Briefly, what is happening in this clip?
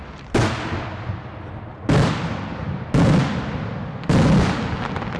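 Daytime aerial firework shells exploding. A low rumble fades out.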